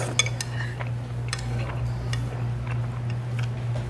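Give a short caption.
Eating sounds.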